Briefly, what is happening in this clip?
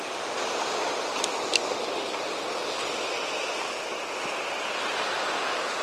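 Small waves of a calm sea washing onto a sandy beach: a steady, even hiss of surf.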